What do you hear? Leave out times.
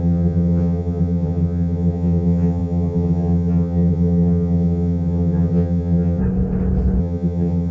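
Regional train running at steady speed, heard from inside the passenger car: a constant rumble with a low hum.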